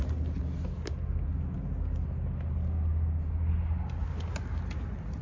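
Car engine idling: a steady low hum, with a few faint clicks.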